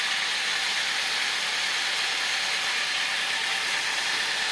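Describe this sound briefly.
Sawmill band saw running steadily, a continuous mechanical whir with a couple of steady tones and no breaks or changes in loudness.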